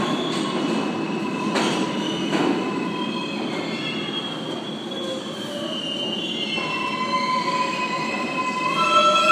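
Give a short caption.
R188 subway train pulling into a station platform.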